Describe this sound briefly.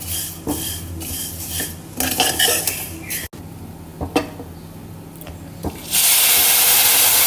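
Spatula scraping and clicking against a metal pan while stirring roasted vermicelli and crushed dry fruits.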